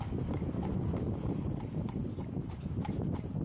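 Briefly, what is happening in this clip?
Horse's hooves clip-clopping on a paved road as it pulls a carriage, a steady run of hoof strikes over a continuous low rumble.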